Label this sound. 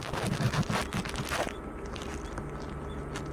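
rustling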